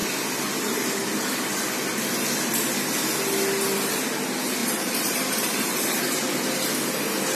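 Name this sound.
room ambience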